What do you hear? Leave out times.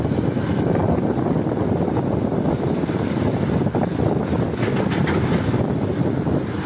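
Heavy diesel machinery running steadily: the engine of an XCMG XR180D rotary drilling rig at work lifting its drill tool, with a nearby excavator, giving a continuous low drone.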